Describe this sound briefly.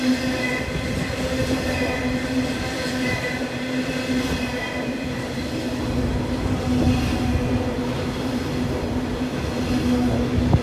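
Coal hopper wagons rolling past: steady wheel-on-rail noise with a low hum and repeated clattering knocks.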